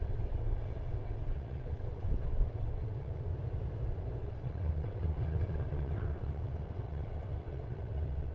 Alexanderplatz - Staircase
Staircase near Berlin Alexanderplatz. Quite windy. Aporee Workshop CTM.
Berlin, Germany